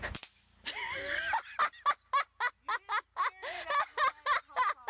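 A woman laughing in rapid repeated bursts, about four a second, after a brief low rumble of wind on the microphone at the very start.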